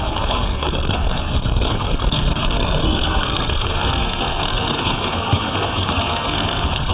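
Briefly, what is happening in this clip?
Hail and rain pelting down in a storm, with wind buffeting the outdoor security camera's microphone: a loud, steady rush of noise with a deep rumble and a dense patter of hailstone hits.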